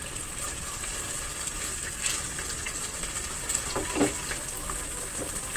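Slices of bánh tét (glutinous rice cake) sizzling in hot oil in a frying pan, a steady hiss, with a few light taps of chopsticks against the pan.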